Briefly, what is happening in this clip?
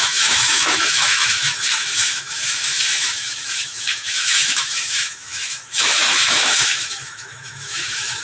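Thin clear plastic grocery bags rustling and crinkling as items are packed into them and the bags are handled. The noise comes in irregular bursts.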